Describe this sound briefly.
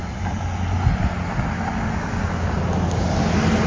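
A steady low motor hum.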